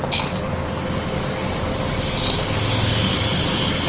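Metal spoon scraping ground spices off a ceramic plate into a bowl: a soft, gritty scrape with a few light clinks of spoon on plate.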